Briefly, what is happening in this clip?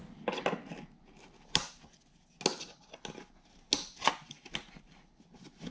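Hands working a metal scissor-type fuel line disconnect tool against the steel fuel lines at an engine's fuel rail: a series of sharp, irregularly spaced metal clicks and light rattles.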